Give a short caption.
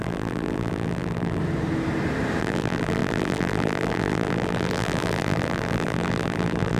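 Diesel engines of a forage harvester and tractors at work, running steadily.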